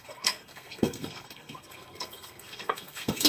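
Pigs grunting in short separate bursts as they feed, the loudest about three seconds in, with a few light knocks of a tin can against a metal bucket.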